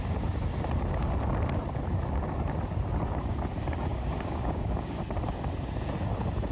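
Strong wind buffeting the microphone: a loud, steady low rumble with small scattered crackles.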